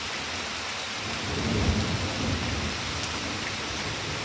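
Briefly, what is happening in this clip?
Steady rain falling on a garden and flagstone patio.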